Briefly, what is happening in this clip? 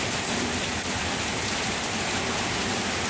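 Steady heavy rain pouring down through tree foliage.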